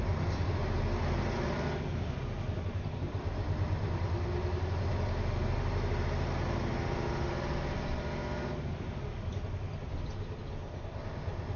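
Isuzu KC-LV280N city bus's V8 diesel engine, heard from inside the bus, pulling away and accelerating. The engine note changes about two seconds in and eases off about eight and a half seconds in.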